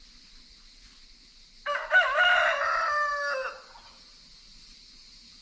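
A rooster crows once, a loud call of about two seconds that falls away at the end. A second, quieter crow begins near the end, over a steady high hiss.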